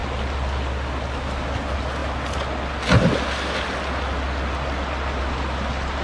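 Shallow river rushing steadily over its bed, with a low steady rumble under it. About three seconds in there is one brief bump.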